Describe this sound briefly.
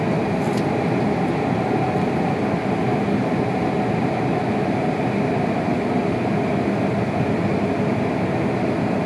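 Shinkansen passenger car running at speed, heard from inside the cabin: a steady rumble and rush of wheels on rail and air past the car body.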